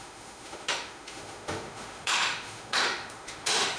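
Hard plastic knocks and clicks, five in all and spaced roughly half a second to a second apart, the last three loudest, as the plastic housing of a seawater fuel-cell battery is handled and fitted together.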